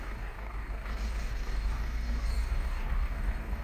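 A 4x4 truck's engine running at low speed, a steady low rumble heard from inside the cab as the truck creeps forward. A brief high chirp about two seconds in.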